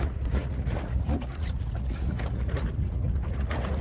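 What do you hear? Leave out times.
Wind buffeting the microphone as a steady low rumble, over the rush and splash of water along a Streaker sailing dinghy's wooden hull.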